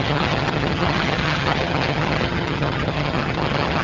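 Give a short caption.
Motorcycle riding at a steady road speed: wind rushing over the microphone mixed with engine and road noise, even and unbroken.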